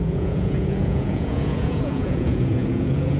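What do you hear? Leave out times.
Engines of Reliant Robin three-wheeler banger racers running around the track, a loud, steady drone, with voices mixed in.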